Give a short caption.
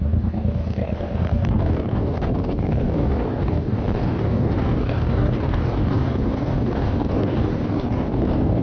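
Cruiser motorcycle engine running under way, heard from on the bike, its pitch rising and falling a few times as it pulls.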